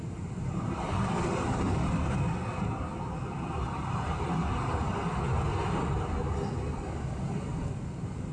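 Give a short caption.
Steady low roar of engine and airflow noise in a Boeing 747-400's cabin in flight.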